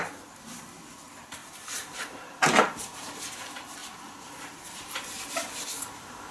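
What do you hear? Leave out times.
Light handling clatter on a workbench: a few short knocks and clacks as hard wooden fishing lures and a metal hand tool are picked up and set down.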